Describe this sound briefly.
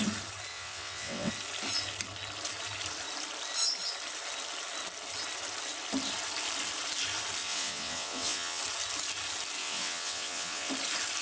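Sambal bajak (chili paste) frying in oil in a small pan.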